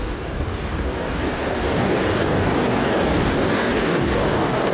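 Ocean surf breaking and washing up the beach, growing louder from about one and a half seconds in as a wave comes through.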